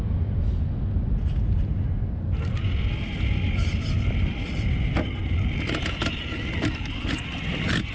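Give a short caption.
Electric motor and gears of a radio-controlled rock crawler whining as it crawls over shoreline stones, the pitch wavering with the throttle, with frequent clicks and knocks of tyres and chassis on rock.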